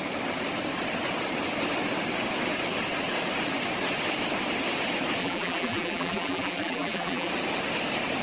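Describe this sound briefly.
Mountain stream water rushing over a rock shelf and churning into white foam against a large boulder.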